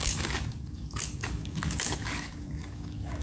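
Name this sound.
plant handling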